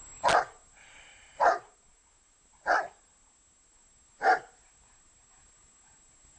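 Newfoundland dog barking four times, single barks spaced about a second or more apart, the first the loudest.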